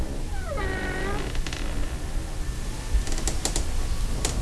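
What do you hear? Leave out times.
A door's hinges creaking as the door swings open slowly: a long, wavering creak.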